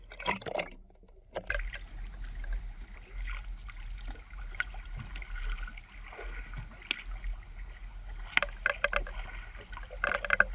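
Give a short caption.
Sea water gurgling and sloshing around a camera dipped at and under the surface beside a boat.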